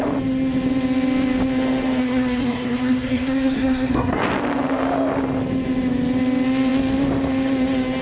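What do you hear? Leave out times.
TBS Discovery Pro quadcopter's four brushless motors and propellers buzzing with a steady tone that wavers slightly in pitch, heard through the camera mounted on board.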